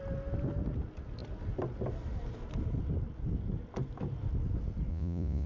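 Wind buffeting the microphone over a low rumble of a bicycle being ridden along the pier, with a few sharp knocks. A steady tone, rising slightly in pitch, stops about a second in.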